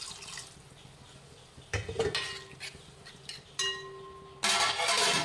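Metal cooking pots and utensils clinking, with one clang about four seconds in that rings on for most of a second. Near the end comes a louder rush of noise lasting about a second.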